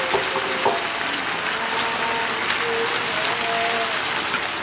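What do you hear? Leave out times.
Thin beef steaks with freshly added onion, green bell pepper and tomato sizzling in their juices in a skillet, a steady hiss.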